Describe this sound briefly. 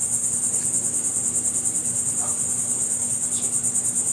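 Insects trilling in a steady, high-pitched outdoor chorus over a low, steady hum.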